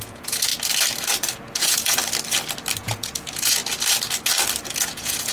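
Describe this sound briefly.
Trading-card packs being torn open: plastic foil wrappers crinkling and ripping, with cards being handled and flipped through in quick, irregular rustles and clicks.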